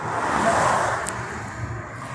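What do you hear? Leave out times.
A car passing close by on the street.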